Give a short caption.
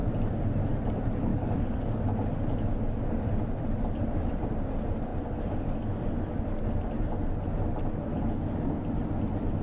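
Steady drone of a Hino RK coach's engine and tyres at highway speed, heard from inside the cabin.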